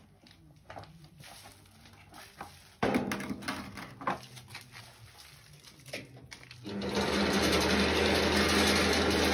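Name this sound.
vibrating sieve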